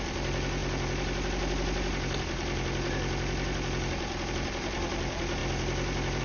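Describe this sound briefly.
Modified 2.2-litre Ford Pinto SOHC four-cylinder engine on twin 45 mm Dellorto DHLA carburettors, running on an engine stand through a short open exhaust. It idles steadily, with no blips of the throttle.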